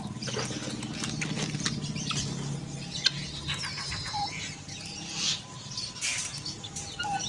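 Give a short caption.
Domestic turkeys calling in runs of short chirping notes, a few at a time, with scattered sharp clicks between them.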